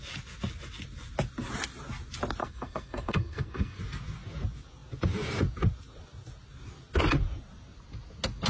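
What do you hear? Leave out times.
Clicks and knocks from a BYD Tang's cabin buttons and switches being pressed, with stretches of hum from the small electric motors that work its powered windows, roof and seats.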